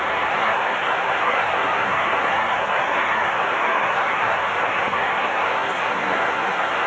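Steady cabin noise on the flight deck of a USAF KC-135 tanker in flight: an even hiss of airflow and engines that does not change.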